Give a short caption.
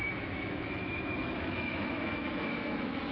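Boeing C-17 Globemaster III's four turbofan engines, loud and steady as it flies past low overhead, with a high whine that sinks slightly in pitch.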